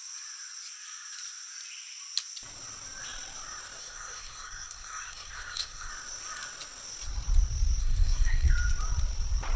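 Crows cawing, a run of harsh calls about four to seven seconds in, over a steady high insect drone. A loud low rumble takes over for the last three seconds.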